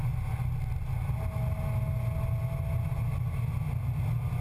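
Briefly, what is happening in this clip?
Nissan 350Z's 3.5-litre V6 heard from inside the cabin under hard driving on track: a heavy, steady drone with the engine's pitch climbing again and again as the car pulls through the gears.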